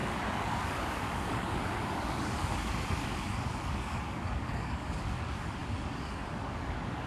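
Steady highway traffic: a stream of cars, vans and trucks passing on wet pavement, giving an even rumble and tyre hiss with no single vehicle standing out.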